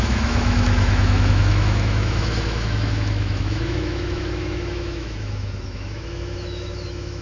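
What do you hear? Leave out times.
Pickup truck's engine running as it drives across a field.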